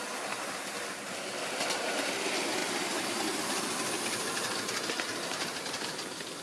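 5-inch gauge miniature steam locomotive and its riding truck running past close by, the wheels clicking rapidly over the rails. It grows loudest a little before halfway as it passes, then eases off as it moves away.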